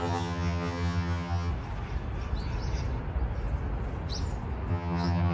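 Outdoor park ambience: a steady low background rumble with a few short, high, rising bird chirps in the second half.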